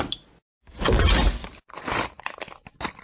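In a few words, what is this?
knocks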